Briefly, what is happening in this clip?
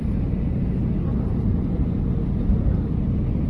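Steady low rumble of a jet airliner's engines and rushing air heard inside the passenger cabin during the descent, with a few brief low thumps.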